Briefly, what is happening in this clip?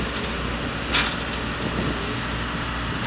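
Steam excursion train's passenger cars rolling past on the track, with rumble and a burst of irregular wheel-and-rail clatter early on that fades to a steady rumble.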